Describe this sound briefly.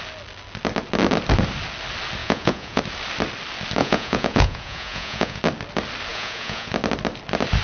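Fireworks display: aerial shells bursting in a rapid, irregular string of bangs and pops.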